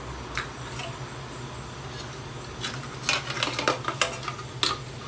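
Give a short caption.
Scattered small clicks and clatter of plastic parts as a hand-held vacuum cleaner is worked apart by hand.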